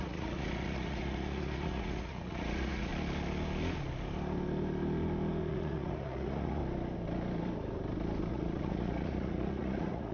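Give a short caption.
Suzuki RM-X450Z dirt bike's single-cylinder four-stroke engine running under a rider over rough trail, its note rising and falling with the throttle.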